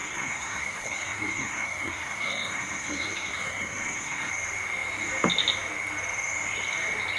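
Crickets and other night insects chirping faintly and steadily. One short knock comes about two-thirds of the way through.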